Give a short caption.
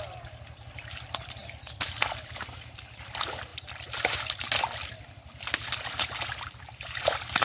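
Hands and a caught fish splashing and sloshing in shallow muddy water, in irregular bursts with dribbling water between them.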